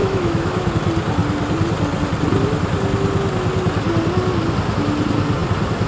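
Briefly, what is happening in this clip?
Motorcycle engine idling steadily in stopped traffic.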